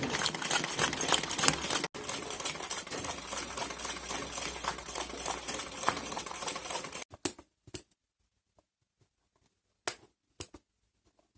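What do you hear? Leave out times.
Black straight-stitch sewing machine running fast for free-motion embroidery, a rapid, even stitching clatter.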